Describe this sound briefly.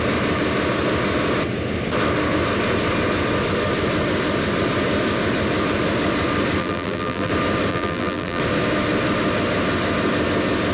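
Large engine running steadily in an enclosed engine room, a loud continuous machinery noise with steady tones.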